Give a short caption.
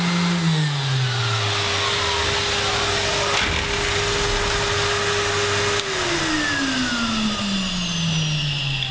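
Random orbital sander with a 120-grit disc running against painted steel, taking the paint back, with a Henry vacuum drawing the dust through its hose.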